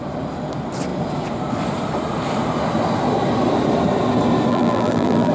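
London Underground S8 Stock electric train moving along the platform. Its running noise grows steadily louder, with a faint whine above it.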